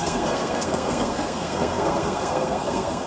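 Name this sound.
thunderstorm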